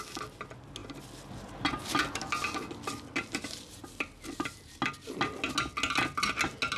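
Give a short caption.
Hand tools scraping, clinking and tapping against a small split pin and the cast-iron engine frame as the pin is worked loose.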